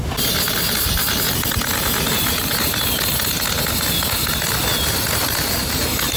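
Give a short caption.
Aerosol spray-paint can hissing as paint is sprayed onto a mailbox post.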